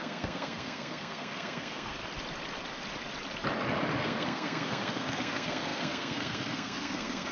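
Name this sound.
stream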